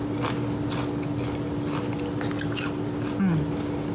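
A person chewing a crisp chip, with a few scattered soft crunches. A steady low hum runs underneath.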